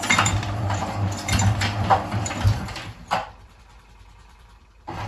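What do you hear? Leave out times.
Miele WS 5405 front-loading washing machine in its main wash: the drum motor hums steadily as the drum tumbles, and the load of a jacket and trainers clinks and knocks against the drum.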